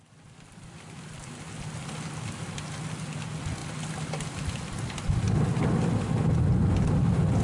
Rumbling Thunder
South Yorkshire, England August 2017, recorded with voice recorder on a Samsung Galaxy S8 smartphone and edited with Adobe Audition.